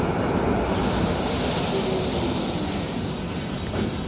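Light-rail car rolling into an underground station and slowing to a stop: a steady low rumble from the wheels, with a loud hiss starting about a second in.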